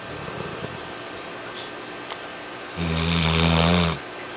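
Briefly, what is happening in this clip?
A sleeping dog snoring.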